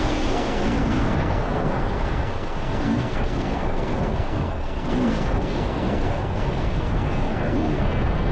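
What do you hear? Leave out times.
Dirt bike engine being ridden off-road, its revs rising and falling again and again as the throttle opens and closes, under a steady rushing noise.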